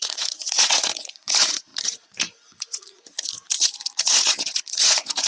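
Trading-card pack wrappers being torn open and crinkled, an uneven string of short crackling rustles.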